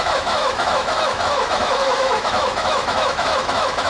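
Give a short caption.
Nissan Micra K11 engine cranked over steadily by its starter motor without catching, in an even rhythm. The fuel pump is disabled, and the cranking is clearing out an engine that is definitely flooded.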